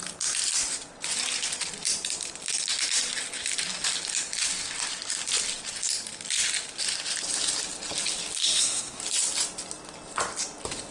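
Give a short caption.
Dry, papery garlic skins crackling and crinkling as whole garlic is broken apart and the cloves peeled by hand.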